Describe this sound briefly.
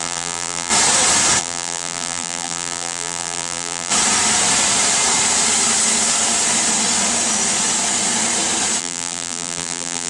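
Steam train pulling into a station: a steady hiss and rumble that slowly gets quieter as the carriages roll past.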